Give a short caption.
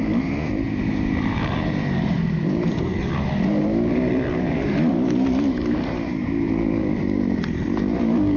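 Motocross bike's engine heard from on board, revving up and falling back again and again as it accelerates out of corners and shifts through the gears, with wind noise on the microphone.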